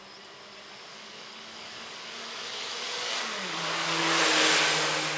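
A car passing by on the street. Its tyre and engine noise swells to a peak about four and a half seconds in and then fades, and the engine's hum drops in pitch as it goes past.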